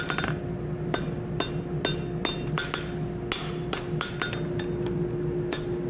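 Hand hammer striking a hot steel bar on an anvil in a steady rhythm of about two blows a second, each with a brief metallic ring, drawing the bar down between two shoulders. The blows stop briefly a little before the end, then resume.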